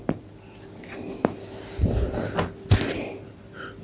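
Plastic clothes hangers clicking against each other and fabric rustling as an armful of laundry on hangers is handled: a few sharp separate clicks with soft rustling between them.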